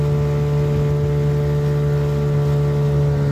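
Hangkai 12 hp outboard motor running steadily at high speed, pushing a small jon boat across the lake.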